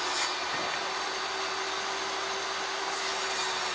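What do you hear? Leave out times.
Jobsite table saw running and ripping wood into thin strips, its motor pitch sagging slightly under each cut.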